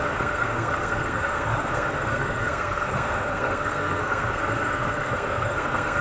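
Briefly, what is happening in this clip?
Steady underwater hum and hiss of an aquarium tank's water pumps and circulation, heard through an underwater microphone.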